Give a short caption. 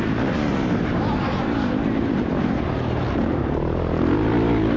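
MXGP 450cc four-stroke motocross bike's engine revving hard under race load, its pitch rising and falling over and over through throttle and gear changes, with rushing wind and dirt noise on a helmet-mounted camera.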